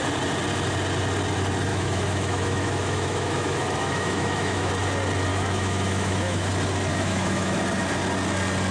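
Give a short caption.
Kubota DC-70 combine harvester's diesel engine and drives running steadily under load, with a steady high whine.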